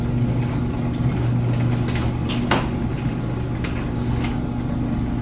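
Chamberlain Whisper Drive WD822KLS belt-drive garage door opener running with a steady hum as it lowers a sectional garage door. A sharp click comes right at the start and another about two and a half seconds in.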